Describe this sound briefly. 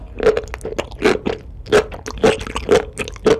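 Close-miked wet chewing of enoki mushrooms coated in spicy black bean sauce.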